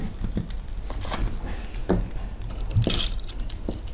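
Plastic LEGO parts, red train wheel sets and plates, clacking as they are set down and shuffled on a tabletop: a string of small, separate knocks and clicks.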